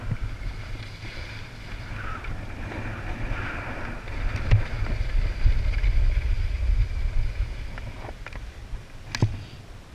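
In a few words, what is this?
skiing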